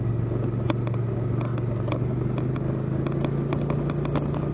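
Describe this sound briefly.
Snowmobile engine running at low speed.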